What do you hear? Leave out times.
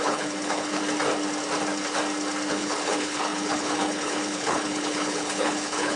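Samsung Ecobubble WF1804WPU washing machine drum turning in the cold main wash.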